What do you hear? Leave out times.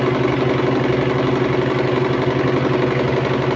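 Portable Singer sewing machine running steadily while stitching shirring gathers into thin fabric.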